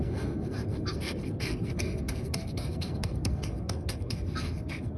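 Handheld metal-detecting pinpointer scraping and rubbing through wet, gritty sand, a run of short scratchy clicks over a low steady rush.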